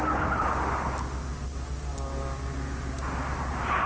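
BMW sedan braking hard from about 45 mph while turning in without locking a wheel, the sign of trail braking done right. Its tires rush on the pavement, a faint short tire squeal comes about two seconds in, and the rush rises again near the end.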